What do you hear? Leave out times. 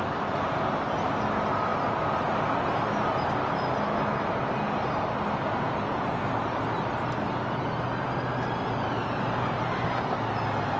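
Steady road traffic noise.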